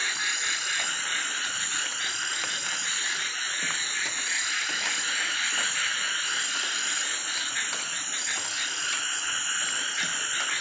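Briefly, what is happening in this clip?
Night chorus of frogs calling continuously, dense and steady, over a constant high-pitched tone.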